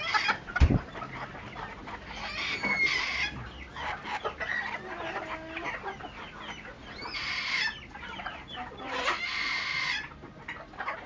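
Chickens clucking and calling, with several louder calls about a second long. A single knock comes about half a second in.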